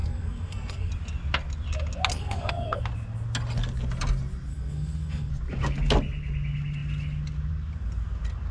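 Scattered metallic clicks and clinks of hand tools, a ratchet and extension, being handled around an engine bay, with a louder clack about six seconds in. A steady low hum runs underneath.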